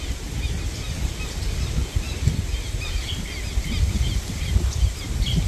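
Small birds calling: many short, high chirps scattered throughout, over an uneven low rumble.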